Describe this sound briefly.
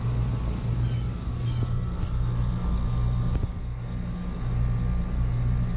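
American Standard Silver Series heat pump outdoor unit running in defrost with a steady compressor hum.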